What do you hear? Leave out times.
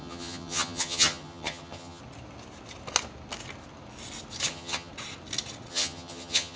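A sheet of paper rustling and crackling as the blade of a freshly sharpened Victorinox keychain knife slices through it in a series of short, crisp cuts, a test of the new edge.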